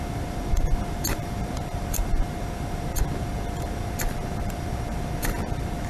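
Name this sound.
knife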